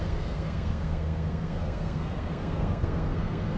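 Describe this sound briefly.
City street traffic heard from an electric kick scooter riding along the road. There is a constant low rumble, a few vehicles swell past, and there are scattered short knocks.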